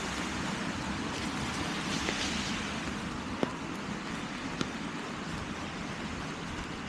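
Steady hiss of rain and traffic on a wet city street, with two sharp clicks about three and a half and four and a half seconds in.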